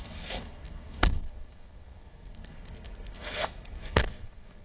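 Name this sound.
footsteps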